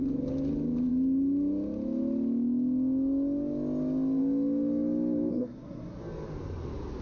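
Porsche 911's air-cooled flat-six, on its old exhaust headers, accelerating hard at full throttle, heard from inside the cabin. The engine note climbs, drops once about two seconds in as the car shifts up, climbs again, and then falls away suddenly near the end as the throttle is lifted.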